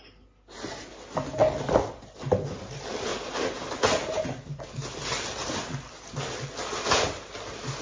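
Irregular rustling and crinkling of paper as a present is unwrapped, with a run of small crackles and taps.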